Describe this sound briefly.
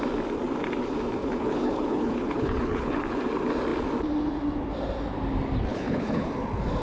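Steady riding noise from an electric mountain bike on a road: tyres rolling and wind on the microphone.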